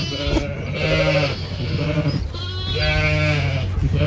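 Zwartbles sheep bleating, several long calls one after another, some overlapping, roughly one a second.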